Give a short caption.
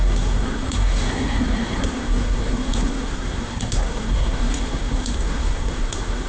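Computer mouse clicking.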